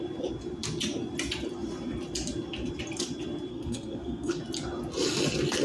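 Eating sounds from a seafood boil: fingers picking at shellfish and dipping into a bowl of sauce, then biting and chewing. These come as scattered faint clicks and ticks that grow a little louder near the end.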